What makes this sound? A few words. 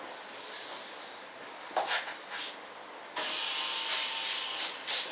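spray gun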